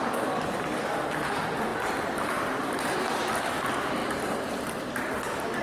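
Table tennis balls clicking off paddles and tables in rallies at several tables at once, irregular sharp ticks with voices in the background.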